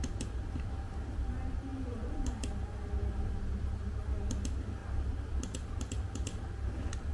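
Computer pointing-device button clicking while working through a printer settings dialog: about a dozen short, sharp clicks, mostly in quick pairs, bunched together toward the end, over a low steady hum.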